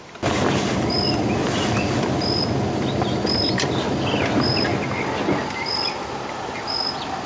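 After a brief silence, a steady low background noise starts, with a cricket chirping in short high chirps about once a second. A single sharp click comes a little after three and a half seconds in.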